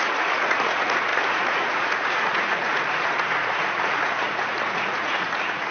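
Audience applauding, dense and steady, thinning out near the end.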